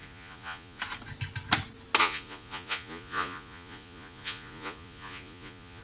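Irregular small clicks and taps of a screwdriver working screws out of a metal shield plate, with light handling of the loose parts.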